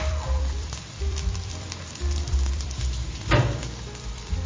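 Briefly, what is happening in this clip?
Minced garlic and sliced onions sizzling steadily in hot oil in a nonstick pan as they fry toward golden brown, with a metal spatula scraping and knocking against the pan a few times.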